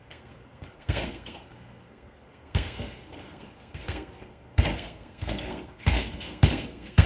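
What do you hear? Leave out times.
Boxing gloves punching a double-end bag: sharp smacks in quick flurries of several punches, with short pauses between the flurries.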